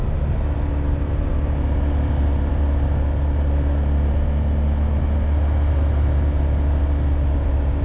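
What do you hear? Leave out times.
Motorcycle engine running under way, with wind noise.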